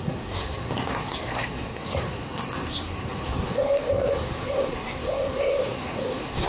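Outdoor ambience with a bird giving about six short cooing notes in the second half, over faint high chirps and scattered light clicks. A short, loud burst of noise comes just before the end.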